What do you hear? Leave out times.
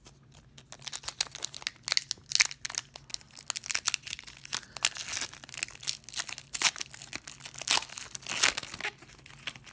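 Foil wrapper of an Upper Deck Artifacts hockey card pack being torn open and crinkled by hand.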